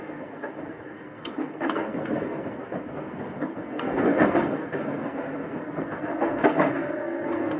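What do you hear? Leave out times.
Running sound of a Sotetsu 8000 series train with renewed traction equipment, heard from inside the car.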